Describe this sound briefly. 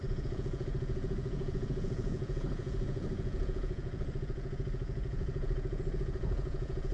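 Motorcycle engine running at low speed on a rough dirt track. The note is steady.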